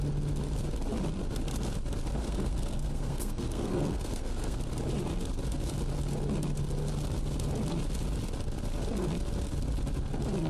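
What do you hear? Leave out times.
Ford Puma heard from inside the cabin, its engine running steadily at road speed with tyres hissing on a rain-soaked road.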